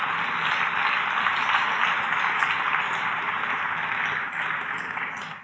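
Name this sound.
applause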